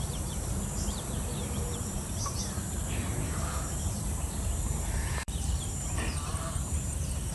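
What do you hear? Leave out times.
Outdoor yard ambience: many short bird chirps and scattered chicken clucks over a steady low rumble.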